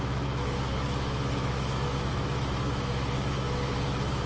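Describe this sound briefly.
Diesel engine of a farm tractor or truck running steadily at constant speed.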